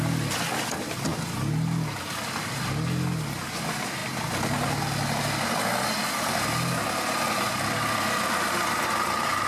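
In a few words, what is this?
off-road vehicle engine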